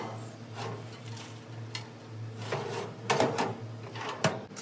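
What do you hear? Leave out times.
A commercial stainless-steel oven being worked.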